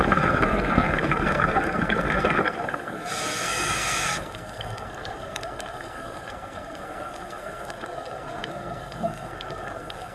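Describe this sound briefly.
Scuba diver's breathing through a regulator, heard from an underwater camera housing.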